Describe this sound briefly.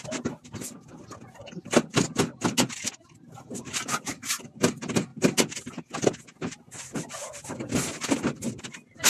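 Power drill driving screws through a plywood sheet into the wall frame.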